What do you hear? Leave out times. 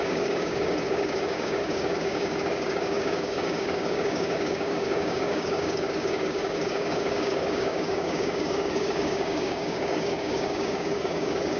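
Diesel-hauled passenger train running along the line, with a steady hum at an even level throughout.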